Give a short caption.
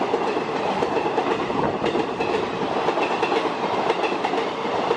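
Two blasts on an Indian Railways electric locomotive's horn.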